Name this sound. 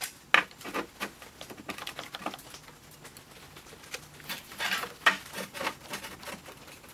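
MIG welder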